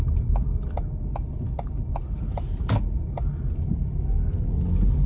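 Car cabin noise while driving: a steady low road and engine rumble, with a light regular ticking about two and a half times a second through the first few seconds.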